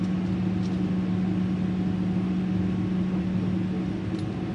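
Steady cabin drone of a jet airliner in flight, heard inside the cabin beside the wing-mounted engine, with a constant low hum running through it.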